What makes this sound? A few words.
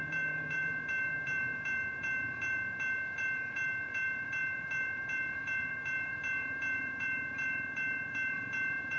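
train bell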